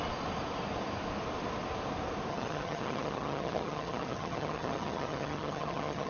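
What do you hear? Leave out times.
Metro escalator running: a steady mechanical rumble and hum from its moving steps and drive, with no distinct knocks or changes.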